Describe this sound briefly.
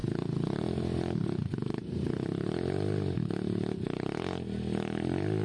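Trail motorcycle engine running under load.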